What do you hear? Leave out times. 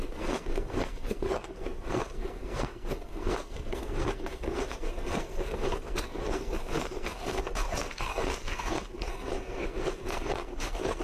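Crisp crunching and crackling of a block of refrozen shaved ice being bitten and chewed.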